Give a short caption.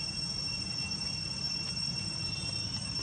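A steady high-pitched drone made of two held tones, unchanging throughout, over a constant low rumble.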